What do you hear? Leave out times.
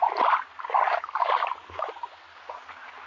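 Bare feet squelching and sloshing through shallow muddy water in a run of irregular wet steps.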